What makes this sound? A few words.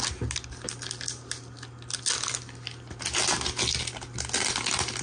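booster pack wrapper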